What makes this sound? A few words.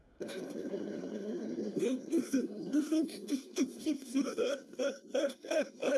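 crying man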